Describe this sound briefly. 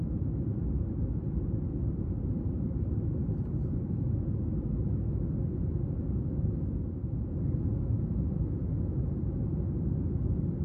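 Steady low cabin noise of a Boeing 737-800 in flight: engine and airflow noise heard from a seat in the rear cabin.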